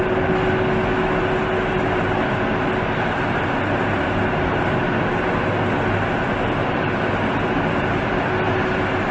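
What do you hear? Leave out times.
Steady background noise.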